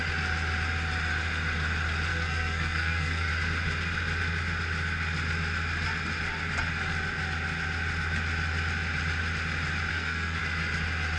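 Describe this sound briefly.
Bobcat skid-steer loader's engine running steadily as the machine pushes snow with a front blade, heard from inside the cab: a constant low drone with a steady higher whine over it.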